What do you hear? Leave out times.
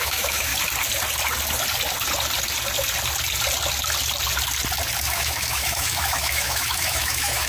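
Water of a small waterfall fountain trickling and splashing steadily as it spills over a slate shelf into the pool below, with a low steady hum underneath.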